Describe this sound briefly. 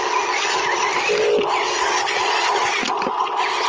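Huina RC dump truck's small electric drive motor and plastic gearbox whirring steadily as it drives over loose dirt and stones, with scattered light clicks.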